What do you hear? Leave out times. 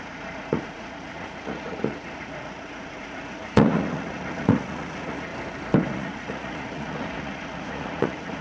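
Distant aerial fireworks shells bursting: about a dozen sharp bangs at irregular intervals, each trailing a short echo.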